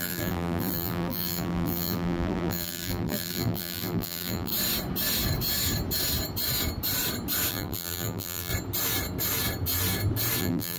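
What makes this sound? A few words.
bench grinder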